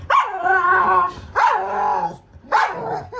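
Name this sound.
dog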